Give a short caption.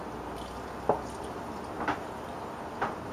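White wine draining from a tipped glass measuring jug into a casserole of chicken and peppers.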